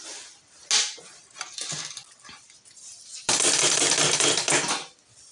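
A sharp click about a second in, then a Butterfly sewing machine stitching for about a second and a half from just past the middle, a loud rapid rattle that stops abruptly.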